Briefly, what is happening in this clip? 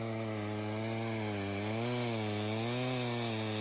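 A Stihl MS 881 two-stroke chainsaw cutting into the base of a tree trunk.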